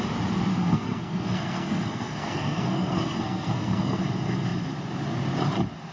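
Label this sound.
boat engine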